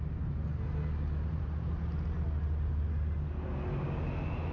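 Road traffic: a motor vehicle engine running close by, with a steady low hum that drops away about three and a half seconds in.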